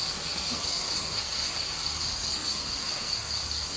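A cricket chirping faintly, an even, steady pulse of several chirps a second, over a low hum.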